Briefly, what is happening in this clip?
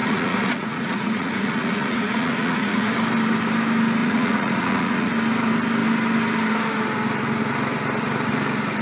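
A 7¼-inch gauge miniature locomotive's small engine runs steadily under way while hauling a works train.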